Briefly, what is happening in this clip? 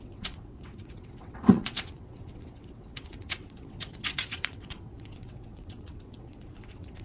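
Chipmunk nibbling and chewing a chunk of food held in its paws.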